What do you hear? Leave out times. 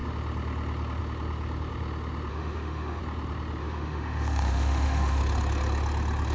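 Mahindra 575 DI tractor's four-cylinder diesel engine running steadily.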